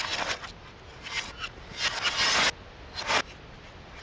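Broken plastic casing and glass debris of a smashed CRT television scraping and rattling as pieces are moved, in several bursts that swell and then cut off suddenly, as the sound does when played in reverse.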